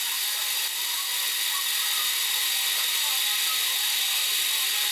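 Warco Super Mini Lathe running with its chuck spinning, a steady high whine from the machine.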